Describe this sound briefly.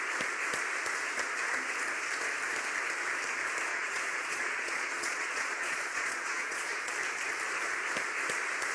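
Audience applauding.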